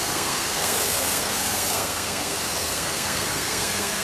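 Steady hiss of workroom background noise in a garment factory, with faint distant voices under it and a brief brighter rustle about a second in.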